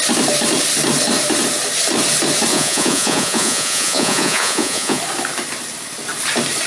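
Steel spoon stirring and scraping chopped onion and capsicum round a metal pot, in quick repeated strokes over a steady sizzle of frying. The stirring eases off for about a second near the end, then starts again.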